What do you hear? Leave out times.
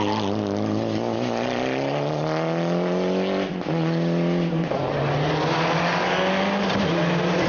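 Turbocharged four-cylinder Group A rally cars passing one after another through tarmac corners, engines revving hard and falling off again with each gear change and lift, and tyres squealing as the cars slide.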